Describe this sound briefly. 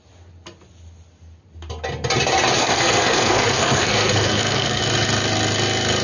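Einhell hobby scroll saw running steadily without a blade, its motor and reciprocating arms making a loud, even mechanical buzz.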